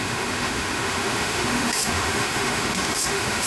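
Sugar syrup boiling hard in a metal pot on full flame, a steady hiss and bubbling, as drained parboiled rice is tipped in from a strainer. A few short clinks sound about one and a half seconds in and again near the end.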